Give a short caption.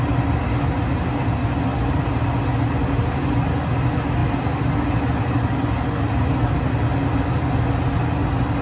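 Steady low hum of background noise with a faint pitched drone, unchanging throughout.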